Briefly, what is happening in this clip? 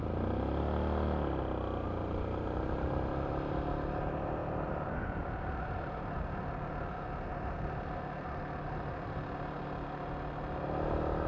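Yamaha Sniper 155 VVA motorcycle's single-cylinder engine heard from on the bike while riding, the revs rising and falling.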